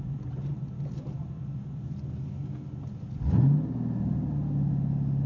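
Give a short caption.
A ute's engine, heard from inside the cab, idles steadily at the drag-strip start line.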